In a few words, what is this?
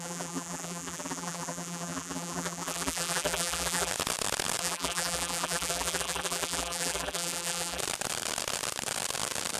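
firework fountain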